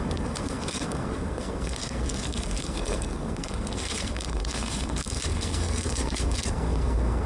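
Small clear plastic tackle packet crinkling and rustling in the fingers as a fishing swivel is taken out of it, in irregular short crackles.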